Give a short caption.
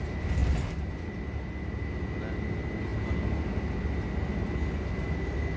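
City bus engine and road rumble heard from inside the passenger cabin while the bus is moving.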